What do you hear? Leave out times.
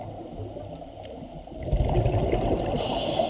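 Scuba regulator breathing heard underwater.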